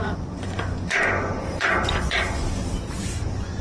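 Metal railing knocked three times, sharp clanks with a brief metallic ring, about a second in, near two seconds and just after.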